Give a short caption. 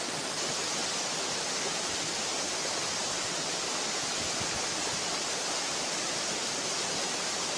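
Waterfall water rushing in a steady hiss, in separate recordings joined by abrupt cuts.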